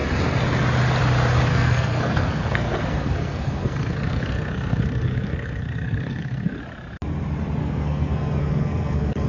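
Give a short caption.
Quad ATV engines running and revving as the bikes drive through a shallow river, with water spraying from the wheels in surges.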